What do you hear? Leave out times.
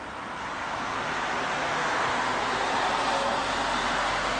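A passing road vehicle.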